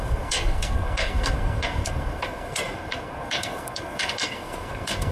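Hand tools tapping and clinking on wrought-iron fittings: sharp metallic knocks at an irregular pace, two or three a second, over a low wind rumble.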